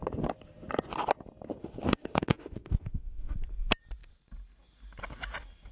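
Handling noise from fingers on the camera right by its microphone: an irregular run of clicks, taps and scrapes, with a low rumble about three seconds in and again near the end.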